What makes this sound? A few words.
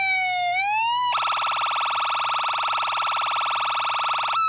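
siren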